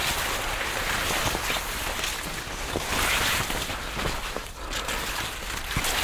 alscheid, sweet corn field
A slow walk through a sweet corn field. The sound of the leaves passing by.
Alscheid, Maisfeld
Ein langsamer Gang durch ein Maisfeld. Das Geräusch der Blätter.
Alscheid, champ de maïs
Une lente promenade à travers un champ de maïs. Le son des feuilles quand on passe.
Project - Klangraum Our - topographic field recordings, sound objects and social ambiences